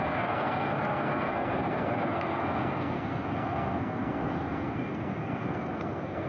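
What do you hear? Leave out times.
Airbus A320 jet engines at takeoff power during the takeoff roll.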